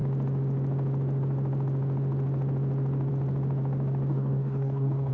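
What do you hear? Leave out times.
Robinson R44 helicopter heard from inside the cockpit: the steady drone of its six-cylinder Lycoming piston engine and rotor drive, dominated by a strong, unchanging low hum.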